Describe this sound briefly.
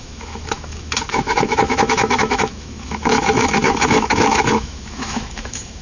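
A saw blade rasping back and forth across the rim of an old plastic bucket, cutting through it in rapid, even strokes.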